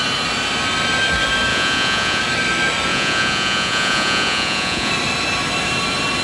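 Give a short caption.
Truck-mounted hot water extraction machine's vacuum pulling through a Rotovac rotary extraction tool on carpet.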